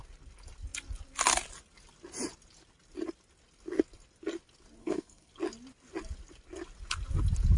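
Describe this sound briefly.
Close-miked mouth chewing and crunching food.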